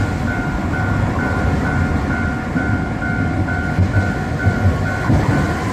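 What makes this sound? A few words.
tram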